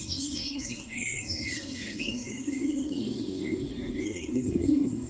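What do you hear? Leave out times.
Several songbirds singing and chirping, with short, varied trills and calls, over a steady low background hum.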